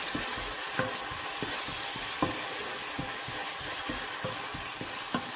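Tomato, garlic and harissa sauce sizzling in oil in a frying pan, a steady hiss, while a wooden spoon stirs it, with irregular light scrapes and taps of the spoon against the pan.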